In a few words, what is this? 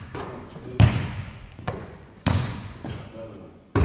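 basketball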